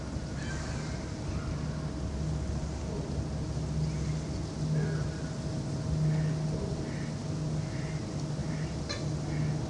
Boisbriand, QC, Canada - Centre Nature Boisbriand
The "Centre de la nature de Boisbriand" is a small park along the Milles-Iles river where you can relax in nature watching and listening to birds, squirrels.
In this recording you can ear some ducks, gulls, Canada goose, and a Cooper Hawk couple sorry for the plane at the end :)
Enjoy !
Recorder: Zoom H2N with a homemade stereo microphone.